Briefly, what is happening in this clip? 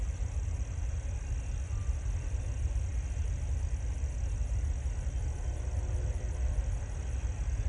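Double-stack container freight train rolling past at a distance, a steady low rumble.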